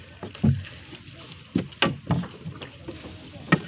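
About half a dozen sharp knocks and thumps against a wooden outrigger boat as a large eel is hauled aboard by hand, over a steady hiss of wind and water.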